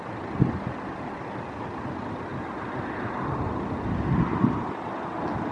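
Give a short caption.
Wind buffeting the microphone outdoors: a steady, gusting rumble of noise.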